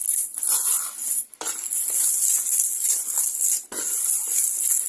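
Hands kneading crumbly fine-bulgur and semolina dough in a plastic bowl: grainy rustling and rubbing in uneven strokes, with short pauses. This is the early stage of kneading içli köfte dough, while it is still loose and crumbly.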